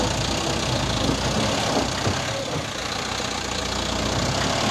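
Diesel engine of a light cargo truck running steadily at low revs as the truck crawls slowly through wet, loose sand and rock.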